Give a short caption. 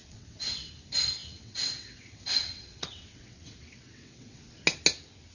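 A metal spatula scraping and clinking against an iron kadai while badusha fry in oil: a few short ringing scrapes.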